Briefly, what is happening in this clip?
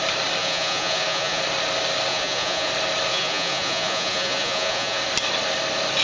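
Wood lathe running with a steady motor hum.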